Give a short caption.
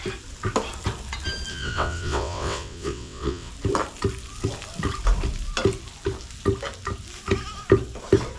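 Metal spoon scraping and stirring food sizzling in a frying pan over a wood fire.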